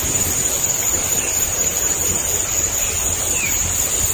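Steady high-pitched chorus of insects in the fields, with a few faint short chirps over it.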